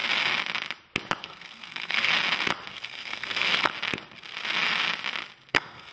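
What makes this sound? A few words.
fireworks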